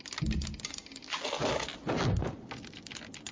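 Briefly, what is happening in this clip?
Knitting needles clicking very fast and continuously, like rapid typing.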